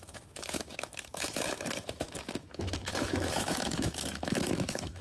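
Cellophane wrapper of a Prizm baseball cello pack being torn open and crinkled as the stack of cards is pulled out, with irregular crackling and rustling throughout.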